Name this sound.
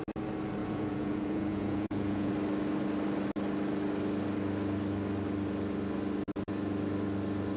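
helicopter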